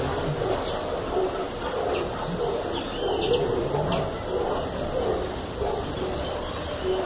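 Birds calling: scattered short, thin, high chirps and rising squeaks, over softer low-pitched calls.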